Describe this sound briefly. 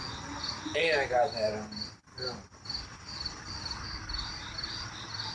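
Crickets chirping in a steady, evenly repeated rhythm.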